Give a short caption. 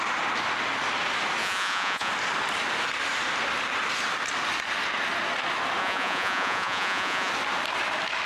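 Steady hiss of ice-rink play, skate blades scraping the ice, with a few sharp clicks.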